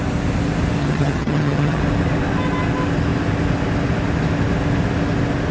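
Truck-mounted crane at work: the truck engine runs steadily under a steady hum while the hook is let down.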